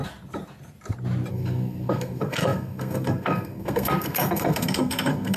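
Quick, irregular metallic clicks and knocks as a threaded brake-caliper piston tool is worked against a rear disc brake caliper. The clicks grow denser and louder about one and a half seconds in, over a low steady hum that starts about half a second in.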